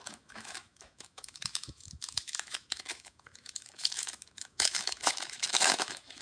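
Foil wrapper of a 2019 Topps Series 2 baseball card pack crinkling as it is handled and then torn open: a quick run of crackling rips, loudest a little past the middle.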